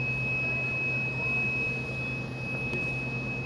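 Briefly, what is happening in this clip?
A steady low hum with a thin, steady high-pitched whine over it.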